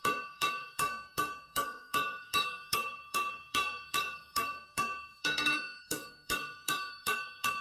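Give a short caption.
Hand hammer forging a hot file into a flint striker on an anvil.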